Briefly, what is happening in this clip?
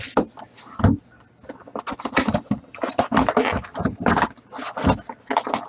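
Opening a sealed 2013-14 Panini Select hockey card hobby box and handling its packs: wrapper and cardboard crinkling and tearing in irregular crackles, with a few dull knocks as packs and the box are set down on the table.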